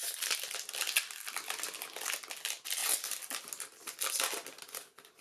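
Foil wrapper of a Magic: The Gathering booster pack crinkling and crackling in the hands as the stack of cards is slid out of it, easing off near the end.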